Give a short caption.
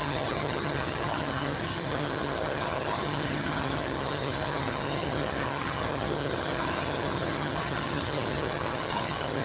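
Several 1/32-scale electric slot cars racing together around a plastic track: a loud, steady din of small motors and cars running along the track, starting suddenly as the race resumes, with motor pitch sliding up and down as cars speed up and brake.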